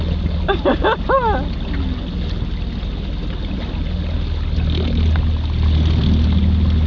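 A 24-volt electric trolling motor drives the canoe with a steady low hum and a faint high whine, like a plane getting ready to start up. Water washes along the hull underneath.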